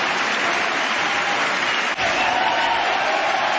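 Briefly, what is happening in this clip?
Crowd applauding steadily.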